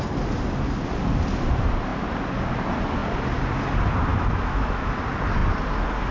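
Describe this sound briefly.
City street ambience: steady traffic noise from nearby roads, with irregular low rumbling gusts of wind on the microphone.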